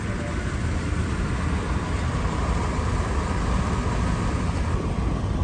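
Steady low rumble of a car driving, tyre and engine noise heard from inside the cabin, with a faint even hum above it.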